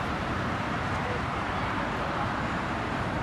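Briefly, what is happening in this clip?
Steady jet engine noise of an Airbus A321 airliner on short final approach to landing: an even roar with a low rumble underneath.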